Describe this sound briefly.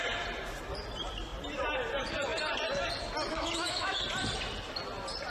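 A basketball being dribbled on a hardwood court in a large gymnasium, with players and bench voices shouting over it.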